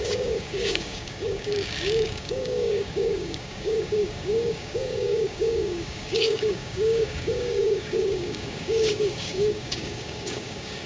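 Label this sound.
pigeon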